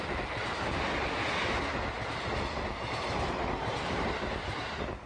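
JR 711 series electric multiple unit running past close by, a steady rush of wheel and rail noise with some clickety-clack, cutting off abruptly about five seconds in.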